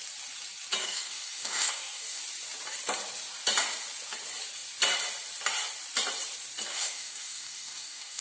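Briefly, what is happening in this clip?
Diced carrots, beans and onion sizzling in oil in a stainless steel pan, stirred with a perforated metal spatula that scrapes and clinks against the pan again and again over a steady frying hiss.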